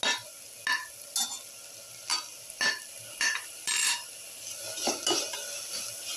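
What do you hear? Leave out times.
Metal slotted spoon scraping and knocking against a pan as it stirs sliced onions and crushed ginger-garlic, over a steady sizzle of the frying.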